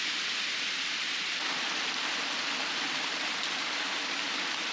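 Water running down a concrete dam face in a thin sheet, a steady rushing wash of sound. Its tone shifts slightly about one and a half seconds in.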